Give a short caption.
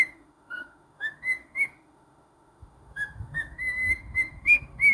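A cockatiel whistling a tune: phrases of short whistled notes that slide up and down around one pitch, pausing a few times between phrases.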